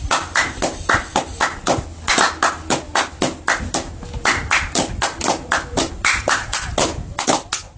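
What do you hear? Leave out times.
A small group of people clapping their hands.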